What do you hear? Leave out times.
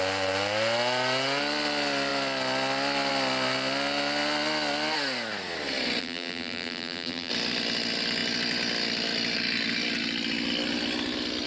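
Small gas chainsaw cutting into a tree trunk, its engine pitch wavering up and down as the chain bites into the wood.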